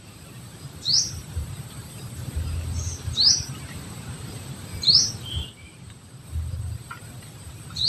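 A bird's short, high call, a quick falling note, repeated four times every two to three seconds, over a faint steady high-pitched whine.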